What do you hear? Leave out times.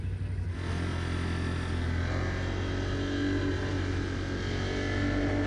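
ATV engine running under way, its pitch rising and falling again and again as the throttle and speed change.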